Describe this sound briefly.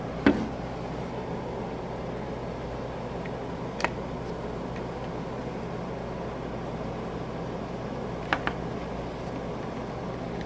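Scattered clicks and knocks of a socket wrench and wooden block being handled while the bolts of a drill mount are tightened, a dozen or so at uneven intervals, over a steady mechanical hum.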